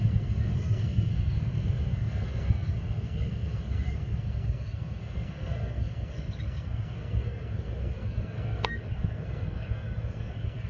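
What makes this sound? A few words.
freight train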